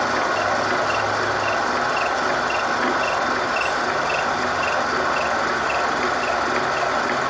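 Horizontal milling machine running, its arbor-mounted gear cutter milling a helical tooth into a metal gear blank turned by a dividing head as the table feeds. A steady machine sound with a faint high chirp repeating about twice a second.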